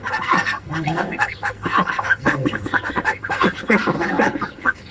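Domestic goslings peeping in many short, quick calls while they peck and tear at a bunch of fresh greens, with small nibbling clicks among the calls.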